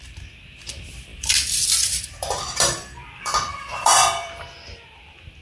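Stainless steel plates and a steel bowl clinking and scraping while food is served. A scrape comes about one and a half seconds in, then clinks, the loudest about three and a half seconds in, ringing briefly.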